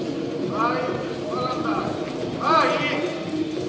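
Hoofbeats of a horse loping on the soft dirt of an arena, with people's voices talking over them.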